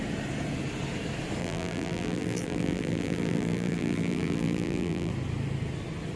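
Steady low rumble of engines running, swelling a little past the middle, with a single short click near the middle.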